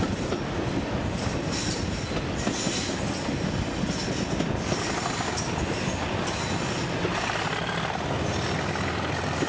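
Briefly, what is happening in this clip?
Passenger coaches running at speed behind a Class 37 diesel locomotive, heard from an open carriage window: wheels clattering over the rail joints and flanges squealing on the curves, with the locomotive's English Electric 12CSVT engine working underneath.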